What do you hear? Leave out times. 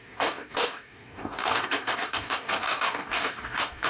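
Hard plastic stacking cups clicking and tapping against each other as the toy is handled.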